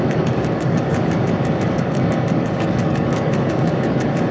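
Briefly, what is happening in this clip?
VR Class Dr12 diesel locomotive's engine running with a steady drone, heard from inside the driver's cab while the locomotive is moving.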